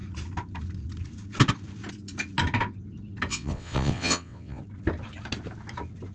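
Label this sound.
handling fittings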